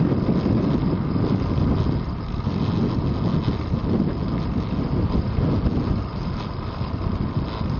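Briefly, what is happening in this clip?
Loud, gusty wind buffeting on the microphone of a handlebar-mounted GoPro camera on a moving bicycle, with the rumble of the bike rolling over the road beneath it.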